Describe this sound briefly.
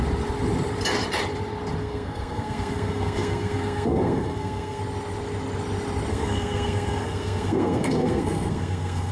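Caterpillar 325D excavator's diesel engine running steadily while it works scrap with a lifting magnet, with several sudden loud metal clanks as pieces of scrap knock together and against the trailer.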